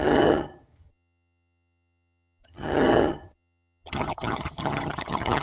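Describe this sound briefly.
Close-up mukbang eating sounds of noodles.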